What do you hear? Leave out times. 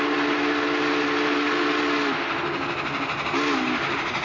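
Union Pacific 844, a 4-8-4 steam locomotive, approaching at speed, its running noise growing louder and hissier as it nears. Its steam whistle sounds a chord of several notes.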